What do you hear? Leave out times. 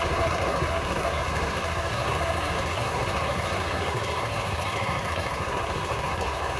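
VST Shakti 130 DI power tiller's single-cylinder diesel engine running steadily under load as its rotary tines till dry soil.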